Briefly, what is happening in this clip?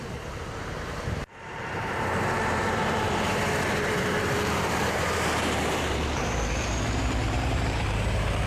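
Vintage Magirus-Deutz trucks' diesel engines running as the trucks drive past. A high whine slides slowly down.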